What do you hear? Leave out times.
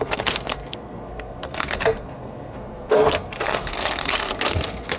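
Hands handling a cardboard hobby box and a foil trading-card pack: the foil crinkles and rustles in many short bursts as the pack is opened and the cards are pulled out, over a faint steady hum.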